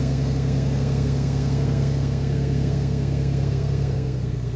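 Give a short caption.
Pickup truck engine running steadily under load while the truck is winched out of soft ground, its pitch stepping up and down several times.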